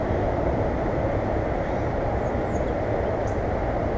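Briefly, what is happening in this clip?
A steady, dull rushing noise with no changes, and over it faint, short high-pitched bird chirps scattered throughout.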